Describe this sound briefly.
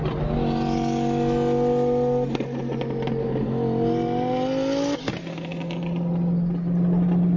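Twin-turbo Lamborghini Huracán and supercharged Audi R8 V10 engines accelerating hard through the gears, each pull rising in pitch and dropping back at the upshift, with a few sharp cracks from the exhaust.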